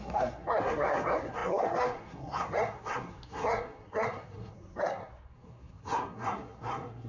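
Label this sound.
dog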